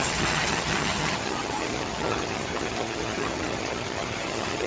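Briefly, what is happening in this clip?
Steady heavy rain falling, an even hiss with no single drops standing out.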